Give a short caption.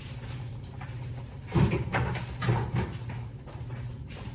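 Kitchen clatter.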